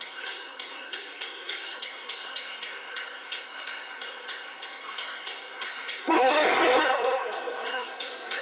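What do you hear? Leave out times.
CSX freight locomotive horn sounding the grade-crossing signal: two long blasts, a short one and a final long one.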